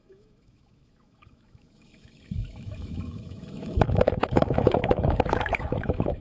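Underwater rush of churning water as a humpback whale lunges through a school of baitfish past the camera. It builds from about two and a half seconds in to a loud, dense crackle of sharp ticks over the rush.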